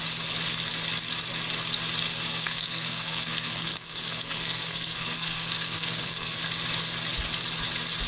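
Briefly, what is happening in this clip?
Pork loin steaks sizzling in hot oil in a pot, a steady crackling fry as they brown.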